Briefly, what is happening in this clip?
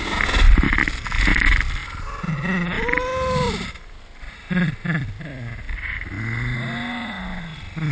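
Rushing wind and snow noise of a fast downhill mountain-bike ride through snow.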